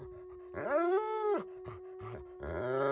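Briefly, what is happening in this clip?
Dog 'talking': a string of about four drawn-out, moaning howl-like calls that slide up and down in pitch.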